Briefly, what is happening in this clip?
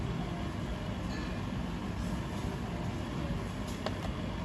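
Steady low mechanical rumble of background machinery in a working kitchen, with a few light clicks and taps scattered through it as food and a knife are handled.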